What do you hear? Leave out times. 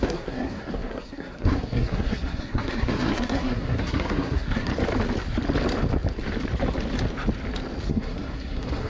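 Wind rushing over the microphone during a mountain bike descent, with the bike's tyres and frame rattling and knocking over rough ground.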